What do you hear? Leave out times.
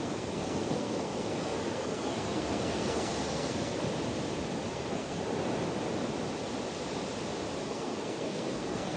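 Rough sea waves breaking over and washing around shore rocks.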